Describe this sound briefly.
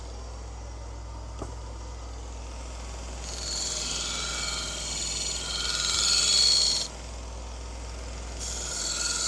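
A 2x42 belt grinder running with a felt belt loaded with blue compound.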